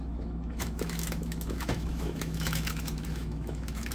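Foil chocolate-bar wrappers crinkling and crackling as hands handle and press on the opened bars, with small irregular clicks.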